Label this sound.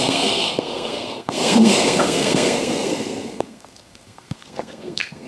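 breathing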